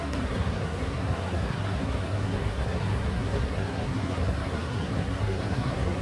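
Steady cockpit noise of a Bombardier Challenger 350 business jet in flight: an even rush of air with a low hum underneath and a few faint steady tones.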